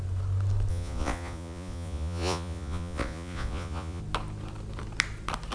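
Light clicks, taps and a short rustle of plastic cards being handled and pushed into a new wallet's still-tight card slots, over a low steady hum.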